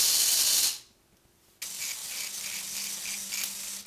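Electric motors of a K'nex claw machine running: a loud hissing whir for about a second, a short pause, then from about two seconds in a steadier hum with a low tone and an even pulsing as the claw carriage travels sideways.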